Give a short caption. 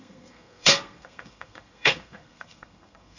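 Hands slapping and patting the soft clay wall of a large coil-built jar: five sharp single slaps at irregular intervals, a few faint knocks.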